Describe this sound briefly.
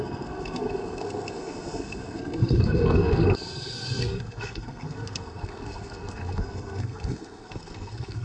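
Muffled underwater sound of scuba divers breathing on their regulators: bubbling exhalations swelling and fading over a steady low rushing, with louder bursts of bubbles a few times.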